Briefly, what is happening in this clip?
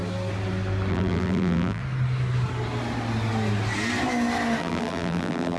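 Rally car engines revving hard as several cars drive past in turn. Each engine note climbs and drops back at each gear change.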